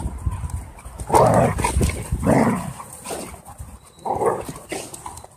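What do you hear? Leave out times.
Dogs barking while wrestling and play-fighting.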